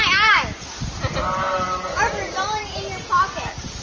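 Children's high-pitched voices, opening with a quavering call near the start and chattering after it.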